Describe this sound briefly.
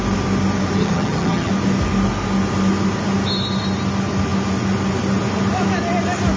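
Steady noise of idling and passing vehicles, with a constant low hum underneath and faint voices now and then.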